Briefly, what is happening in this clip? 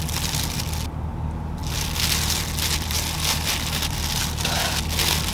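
Hands in thin plastic gloves mixing soy-milk noodles and cabbage in a glass bowl.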